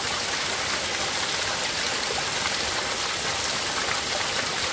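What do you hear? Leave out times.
Small waterfall pouring onto rocks: a steady rushing splash of falling water.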